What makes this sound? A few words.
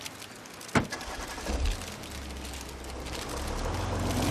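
car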